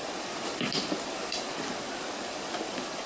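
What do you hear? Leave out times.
Sharp knocks of a stone striking a coconut against a rock slab as a capuchin monkey pounds it to crack it open.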